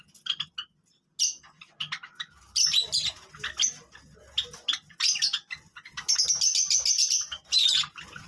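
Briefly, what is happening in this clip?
A small flock of Java sparrows chirping.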